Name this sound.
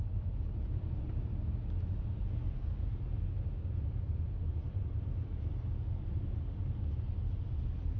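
car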